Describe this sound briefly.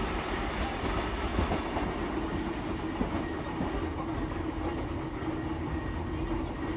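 Kotoden retro electric car 120 running, heard from inside the car with its windows open.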